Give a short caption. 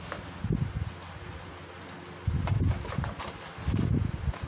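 Scissors cutting through a thin cardboard pattern: irregular snips.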